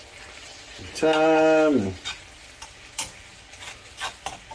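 Butter with garlic and thyme sizzling softly in a skillet while a ribeye is basted, with a few sharp clicks of a metal spoon against the pan.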